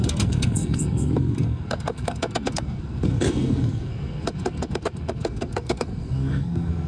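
Quick runs of sharp metallic clicks from tyre irons working a punctured dirt-bike rear tyre off its rim, over a steady low rumble of motorcycles running.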